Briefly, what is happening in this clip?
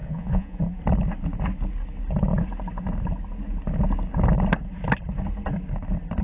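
Suzuki Vitara 4WD crawling over rough dirt, heard from beneath the rear axle: a low, uneven engine and drivetrain rumble with frequent sharp knocks and clicks throughout.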